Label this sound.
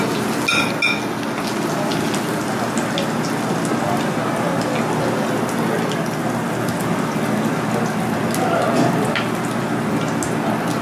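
frying pan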